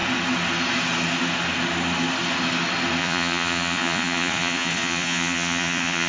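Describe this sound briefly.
The two turboprop engines and propellers of an ATR 42 running steadily while the aircraft taxis close by: a steady propeller drone with several held low tones under a hiss of engine noise.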